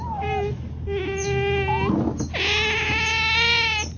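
Otter giving three long, steady-pitched whining squeals with short gaps between them, the last and longest lasting over a second, over a low steady hum.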